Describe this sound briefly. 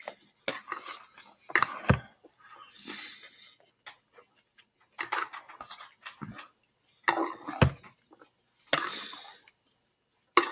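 Someone eating instant ramen noodles with a fork: irregular slurping and chewing, with the fork now and then clinking against the bowl.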